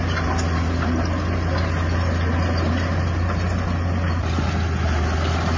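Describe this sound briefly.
Old Komatsu bulldozer's diesel engine running steadily with a deep drone while the machine works dirt.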